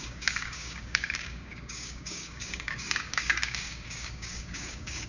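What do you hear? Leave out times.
Krylon Farm & Implement aerosol spray paint can hissing in repeated short and longer bursts as paint is sprayed onto the metal mailbox.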